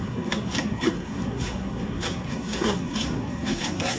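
Metal spoon scraping and stirring dry granulated sugar in a stainless steel pan, a gritty rasp in a dozen or so short, irregular strokes. The sugar is still dry crystals, being heated on very low heat to caramelize.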